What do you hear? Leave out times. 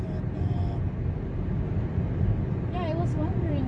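Steady road and engine rumble inside a car cruising at highway speed.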